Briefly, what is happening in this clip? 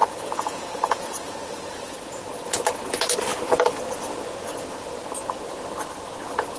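Small wooden parts clicking and tapping against each other and on the worktable as glued frame panels are fitted together and pressed into a box. Scattered light knocks at irregular intervals.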